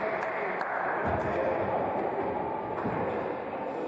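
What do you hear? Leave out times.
Basketball bouncing on a hardwood court during play: a string of irregular thuds in a large, echoing sports hall, with players' voices calling out.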